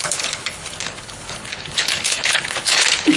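Baking paper crinkling with small crackles as hands work plastic cookie cutters out of hardening dalgona honeycomb candy on a tray; the crackling gets busier about one and a half seconds in.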